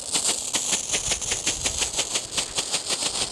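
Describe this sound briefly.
Wonder Cones strobe volcano, a small F1 cone fountain firework, burning.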